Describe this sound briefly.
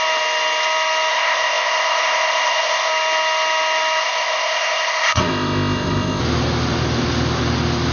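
TIG welding arc building up a steering shaft with weld: a steady hiss with a buzzing whine.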